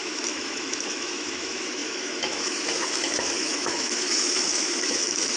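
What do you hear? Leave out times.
Onions and garlic sizzling steadily in oil in an aluminium pressure cooker, with a few light scrapes and taps of a wooden spatula as they are stirred.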